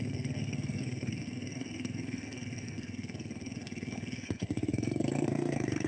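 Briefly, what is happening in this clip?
Dirt bike engines putting along at low speed as the bikes roll slowly.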